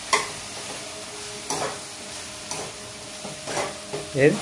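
A metal spatula scraping and tapping against a non-stick kadai as chicken livers are stirred, with a soft frying sizzle underneath. A few separate scrapes, and a short vocal sound near the end.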